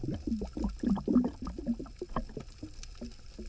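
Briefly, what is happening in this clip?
Underwater sound picked up by an action camera in a waterproof housing while freediving: muffled water movement and gurgling.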